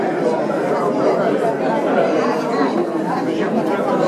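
Crowd chatter: many people talking at once, overlapping voices with no single speaker standing out.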